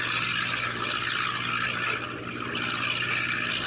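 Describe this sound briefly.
Steady rush of sea water and wind along a fishing boat's hull over the low, even hum of the boat's engine running.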